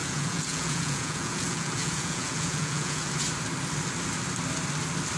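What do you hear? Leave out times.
Shredded chicken and vegetables sizzling in a stainless steel frying pan over a gas burner while being stirred with a silicone spatula: a steady crackling hiss, with a steady low hum underneath.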